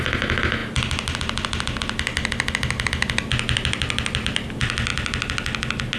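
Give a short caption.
Mechanical keyboard typing on a Mode 80 with lubed Holy Boba tactile switches, 72 g springs, an FR4 plate and GMK Rudy keycaps.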